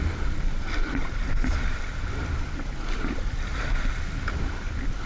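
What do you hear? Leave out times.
Rowing shell under way at about 28 strokes a minute: water rushing along the hull and oar blades, with a few sharp knocks from the oars and rigging. Wind buffets the microphone with a steady low rumble.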